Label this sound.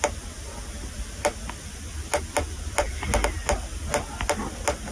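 clicks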